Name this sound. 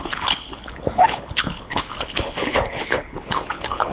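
food handling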